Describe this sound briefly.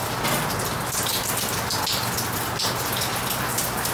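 Steady rain hissing.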